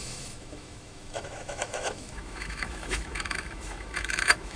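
Palm carving tool making short, faint scraping cuts into the scorched surface of a wooden bowl, several small strokes in a row as leaf shapes are carved.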